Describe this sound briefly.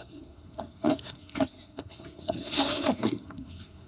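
A plastic toy truck being handled and pushed over dirt and gravel: scattered clicks, taps and short scrapes.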